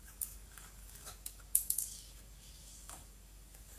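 Small plastic slime tub being opened and emptied by hand: a few short, sharp plastic clicks and crackles, the loudest cluster about two seconds in.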